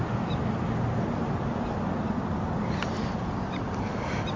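Prairie dogs giving several short, high chirps scattered through, over a steady low rumble.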